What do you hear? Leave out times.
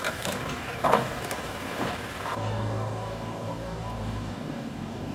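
Fired clay bricks clinking and knocking as workers toss and stack them by hand, with some voices.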